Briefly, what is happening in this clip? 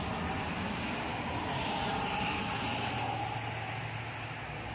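A road vehicle passes by.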